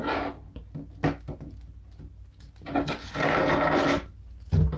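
A deck of cards being shuffled and handled: a short rustle, two light taps, then a longer rustle of about a second and a half, and a knock near the end.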